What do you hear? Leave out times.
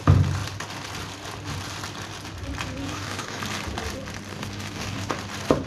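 Clear plastic wrapping bag crinkling and rustling as it is handled and pulled around a new vacuum cleaner.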